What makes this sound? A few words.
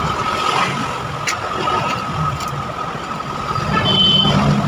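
background hum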